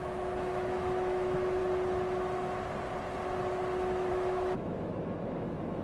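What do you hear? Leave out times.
Heavy truck driving at steady speed: even road and running noise with a steady hum, changing abruptly several times.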